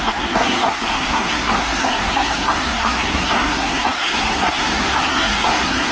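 Baby chicks peeping: many short, high chirps scattered throughout, faint.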